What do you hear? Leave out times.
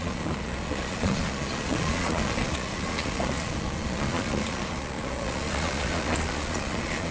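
Jeep Wrangler engine running at low revs as it crawls slowly over loose rock.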